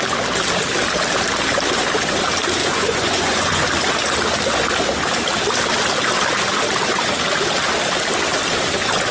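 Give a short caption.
Fast river water rushing over rocks: a steady, even rush of white water.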